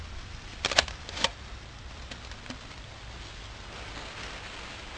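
The sliding metal draft door at the base of a Big Green Egg kamado grill being pushed shut: a sharp clack about a second in and a second knock half a second later. Closing the door cuts the air to the charcoal fire. A faint steady hiss runs underneath.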